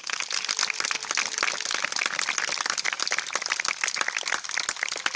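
Audience applauding, with a few louder claps close by.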